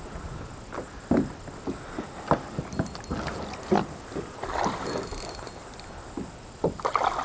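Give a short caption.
Kayak on calm creek water: faint water lapping against the plastic hull, with scattered light knocks and clicks throughout.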